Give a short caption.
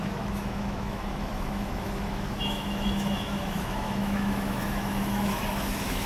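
City street traffic on rain-wet roads: cars and trucks passing with a steady engine hum and tyre noise.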